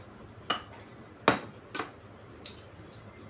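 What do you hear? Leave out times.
Metal serving spoon clinking against plates and glass serving bowls, about seven sharp clinks, some ringing briefly.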